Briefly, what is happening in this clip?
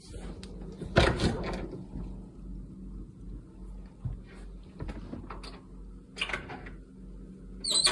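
A steady low hum, the bass-like thumping that is being tracked down, under several bursts of scraping and rustling.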